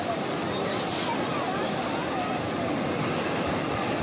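Sea surf breaking and washing up the beach in a steady roar, with faint, indistinct voices of bathers calling out over it.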